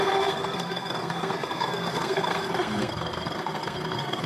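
Metal lathe running, a single-point tool cutting the internal thread of a large steel ring held in the spinning chuck: a steady machine hum with a high whine, whose pitch shifts slightly about three seconds in.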